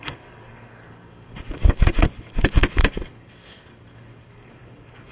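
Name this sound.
glider handling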